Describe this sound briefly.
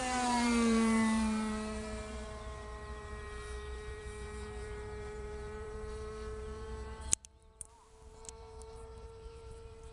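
RC model airplane's .46-size glow engine droning steadily as the plane flies overhead.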